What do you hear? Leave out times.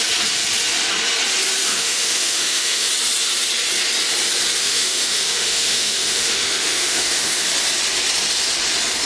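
Metropolitan Railway E Class No. 1 steam tank locomotive hissing steam steadily and loudly as it moves off.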